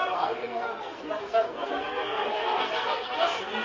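Several voices talking and calling out over one another: sideline chatter from players and spectators while a play runs. A short, sharp louder moment comes about one and a half seconds in.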